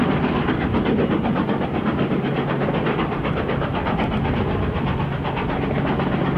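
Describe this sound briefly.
GWR King class four-cylinder 4-6-0 steam locomotive 6024 King Edward I hauling a train.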